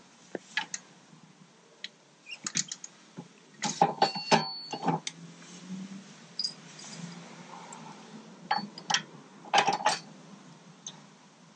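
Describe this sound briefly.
Metal clicks and clanks of a Blue Ox tow bar arm being coupled to the car's base plate attachment and its locking pin pushed in and secured.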